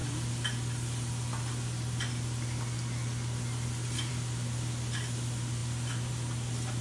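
Diced chicken sizzling on a hibachi flat-top griddle while a metal spatula scrapes and taps against the steel about once a second, over a steady low hum.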